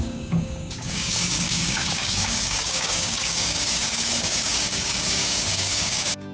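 Kitchen faucet running into a stainless steel sink while hands are washed under the stream, starting about a second in and cutting off abruptly near the end. A sharp click comes about half a second in, before the water starts.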